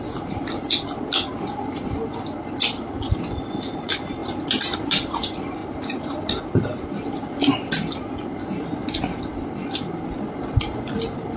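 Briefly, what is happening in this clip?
Two people eating rice, fried fish and curry by hand: irregular wet smacks and clicks of chewing and of fingers squishing and mixing rice on the plates.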